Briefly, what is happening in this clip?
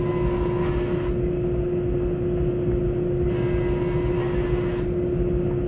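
Benchtop table saw running with a steady whine.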